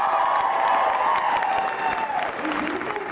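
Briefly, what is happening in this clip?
Audience applauding: many hands clapping.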